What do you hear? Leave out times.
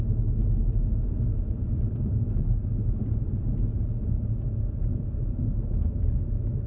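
A car's engine and tyres make a steady low rumble, heard from inside the cabin while driving over packed snow.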